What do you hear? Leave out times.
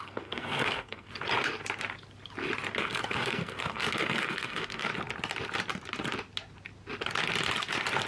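Metallised plastic snack bag crinkling as it is opened and handled, in several loud bursts separated by quieter pauses.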